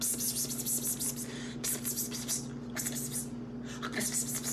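Indistinct whispering in several short, breathy bursts, acting out a group of people whispering together, over a low steady hum.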